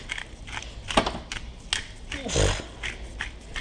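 A few light, sharp clicks and taps from a small metal shaker being shaken, sprinkling seasoning onto tomato slices. There is one short breathy puff of noise about two and a half seconds in.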